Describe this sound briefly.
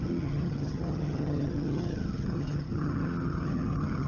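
Enduro dirt bike engine under way, revs rising and falling as it is ridden, with a heavy low rumble.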